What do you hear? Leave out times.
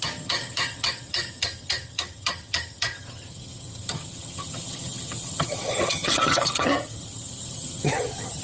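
Small hammer striking out the brake caliper retaining pin on a Dana 60 kingpin front axle: scattered light metallic taps.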